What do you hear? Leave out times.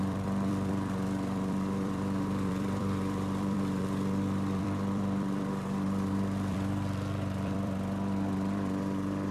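Gas walk-behind lawn mower engine running steadily and loudly at cutting speed while the mower is pushed through grass.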